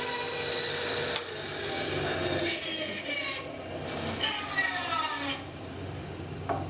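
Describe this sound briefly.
A few light clicks and taps.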